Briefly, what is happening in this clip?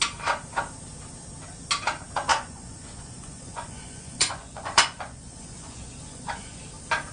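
Metal-on-metal clinks and clicks, irregular and often in pairs, as a hand wrench works the nut on a hold-down clamp bolt under a sawhorse's top rail.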